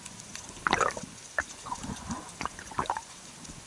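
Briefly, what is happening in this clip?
Underwater sounds picked up by a diver's camera: scattered sharp clicks and short, low gurgling knocks at irregular intervals, a few of them louder than the rest.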